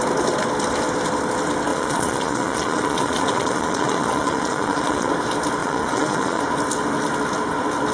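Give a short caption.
Steady machine hum: a constant drone with several held tones over a noisy hiss, unchanging throughout.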